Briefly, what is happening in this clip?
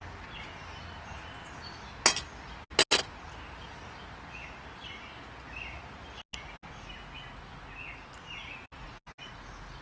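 Small birds chirping on and off over a steady outdoor background.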